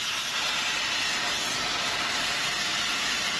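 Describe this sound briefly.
Oxy-fuel cutting torch running with a loud, steady hiss as it cuts an old brake spider off a semi-trailer axle.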